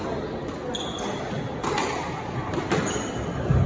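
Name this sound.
squash ball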